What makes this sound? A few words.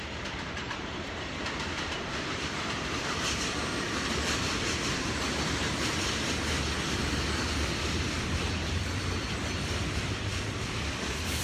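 vehicle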